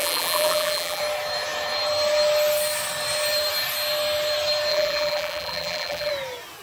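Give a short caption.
Handheld corded electric paint-spray gun running while spraying oil, its motor whine holding one steady pitch.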